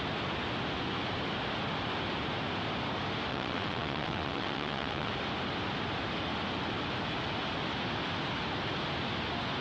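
Water rushing through the open spillway gates of a DVC dam during a water release: a loud, steady, unbroken rush of falling and churning water.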